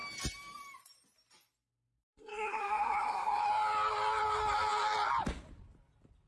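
A green parrot calls in a wavering pitch with a few sharp knocks and wing flaps. After a short gap comes a loud, long scream of about three seconds that cuts off suddenly with a thump.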